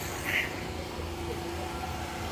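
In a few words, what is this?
firecracker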